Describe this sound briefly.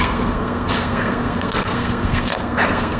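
Trading cards handled and shuffled with scattered soft clicks.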